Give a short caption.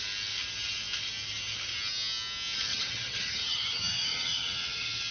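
Flawless Brows battery-powered eyebrow hair remover running with a quiet, steady buzz as it is moved over the eyebrow.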